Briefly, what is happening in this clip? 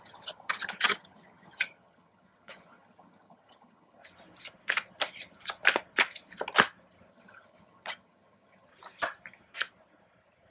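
A deck of tarot cards being shuffled by hand: quick, irregular runs of crisp clicks and snaps as the cards slide against each other, broken by a few short pauses.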